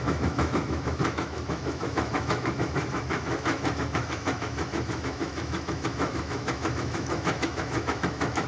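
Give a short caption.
Kobelco crawler excavator's diesel engine running steadily under load while its crusher bucket breaks stone, with a dense, continuous clatter and crunch of rock being crushed and falling out.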